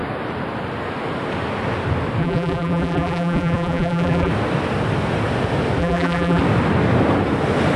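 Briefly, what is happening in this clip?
Rough sea waves breaking and splashing against a concrete sea wall, with strong wind buffeting the microphone.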